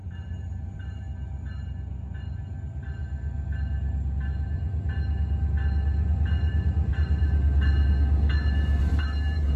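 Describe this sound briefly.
Metrolink diesel locomotive rolling slowly into a station.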